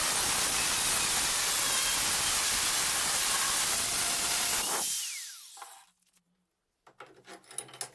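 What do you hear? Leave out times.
Angle grinder with a cut-off disc cutting through a steel knife blank (N690 stainless), a steady harsh grinding noise.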